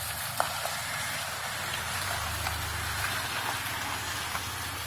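Black Ford SUV rolling slowly over a gravel drive: a steady hiss of tyres on gravel over a low engine rumble.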